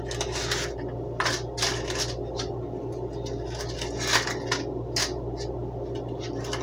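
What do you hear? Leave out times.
Crinkling and rustling of a disposable aluminium foil muffin tin and paper cupcake liners being handled, in short irregular bursts, over a steady low hum.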